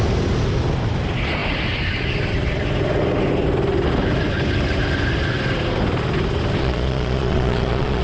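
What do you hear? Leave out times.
Go-kart engine running hard at speed under heavy wind rumble on the onboard camera, its pitch rising and falling as the kart brakes for corners and accelerates out of them.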